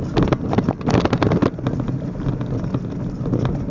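Road traffic with wind buffeting the microphone, and a run of short knocks, thickest from about half a second to one and a half seconds in.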